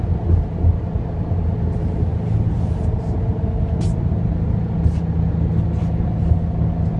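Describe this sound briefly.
Kia Granbird Parkway coach's diesel engine idling with the air conditioning running: a steady low hum heard inside the passenger cabin, with scattered faint clicks.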